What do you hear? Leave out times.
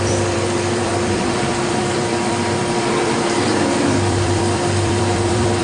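CNC milling machine drilling with flood coolant from a ring of nozzles around the spindle: a steady hiss of spraying coolant over a steady machine hum.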